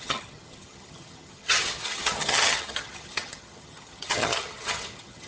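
Rummaging on pantry shelves: rustling of packages and things being shifted, in two longer noisy bursts, with a few short sharp clicks and knocks.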